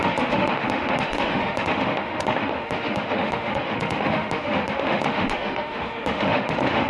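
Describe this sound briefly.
Aerial fireworks display.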